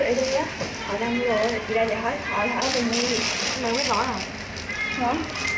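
Indistinct voices talking quietly, softer than the main speaker's nearby talk, with no clear words.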